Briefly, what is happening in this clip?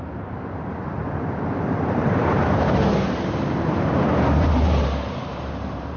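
Fast traffic on a trunk road: vehicles passing at speed with a rush of tyre and engine noise.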